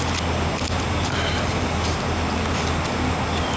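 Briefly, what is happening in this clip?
Yu-Gi-Oh! trading cards being handled and set down on a wooden table.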